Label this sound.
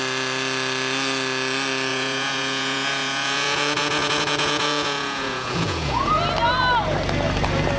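fire pump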